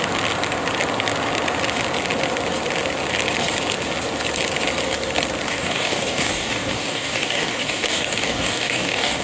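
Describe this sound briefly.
Steady ambient noise, a constant hiss with a faint low hum and no distinct events.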